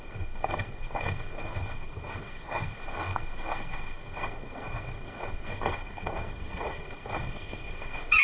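Slow footsteps through dry leaves and brush, about two to three steps a second. Near the end comes one loud, short call that slides steeply down in pitch.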